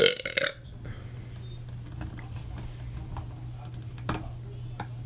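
A man's short, loud vocal outburst right at the start. A steady low hum follows, with a few faint clicks and taps, the clearest about four seconds in.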